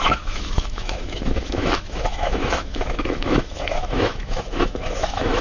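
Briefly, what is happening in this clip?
Frozen milk ice being bitten and chewed: a dense, continuous run of crisp crunches and crackles.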